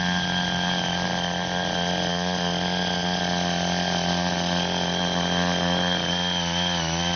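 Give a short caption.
Small engine of a CY80 mini rotary tiller running steadily at high speed as its tines churn loose soil, its pitch wavering slightly under the load.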